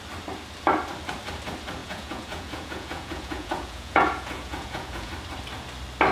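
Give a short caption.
Chef's knife chopping green onions and water chestnuts on a wooden cutting board: a quick, steady run of light chops with a few louder knocks, over a faint sizzle of ground turkey frying in a pan.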